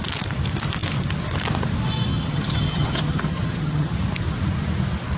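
Outdoor town ambience: a steady low rumble with a burst of sharp crackling clicks in the first two seconds, a few more later, and a brief thin high tone about two seconds in.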